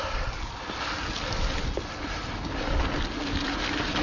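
Mountain bike rolling along a wet, flooded trail, with wind buffeting the microphone and tyre and splash noise. A steady low hum joins about halfway through.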